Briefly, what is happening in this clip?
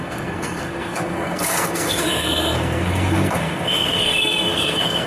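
Busy street ambience with traffic running and voices in the background, broken by several sharp clicks and knocks, about five in all, as metal skewers of marinated chicken are handled at a tandoor.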